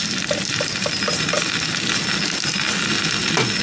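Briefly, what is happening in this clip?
Food sizzling in a frying pan over a wood fire, a steady hiss with scattered clicks.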